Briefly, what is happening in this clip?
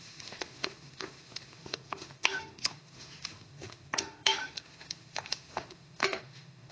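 A hand working soft, sticky yeast dough in a glass bowl as flour is mixed in.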